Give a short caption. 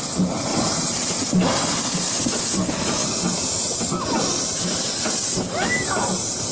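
Narrow-gauge steam locomotive blowing steam from its cylinder drain cocks.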